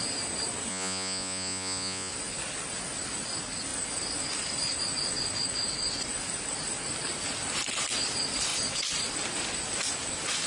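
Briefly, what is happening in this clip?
Insects trilling steadily.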